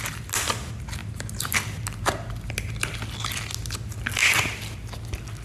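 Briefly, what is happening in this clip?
Pink glitter slime being pulled from a plastic container and stretched and squished by hand, giving sticky crackling and popping sounds at irregular intervals.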